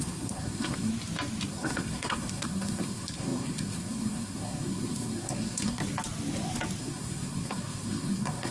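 Irregular light clicks and taps from a kingsnake's coils and the mouse it is constricting shifting against the walls of a plastic tub, over a low steady hum.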